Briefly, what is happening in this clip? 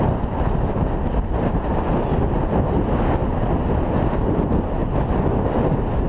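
Wind buffeting the microphone of a chest-mounted GoPro Hero 3 on a moving bicycle: a steady loud rush with a deep rumble.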